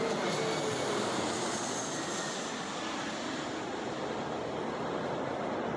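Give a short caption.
Jet airliner on final approach passing low overhead, its engines running with a steady jet noise.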